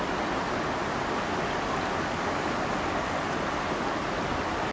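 Rushing water of a shallow stream riffle, a steady loud rush that cuts off suddenly near the end.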